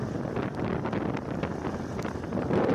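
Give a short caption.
Heavy wind noise buffeting the microphone as it moves at speed beside galloping horses, with irregular thuds of hooves on the dirt track mixed in.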